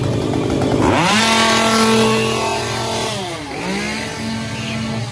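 Gas chainsaw idling, then revved hard about a second in and held at high speed for about two seconds. It drops back and is revved up again, falling back to idle near the end.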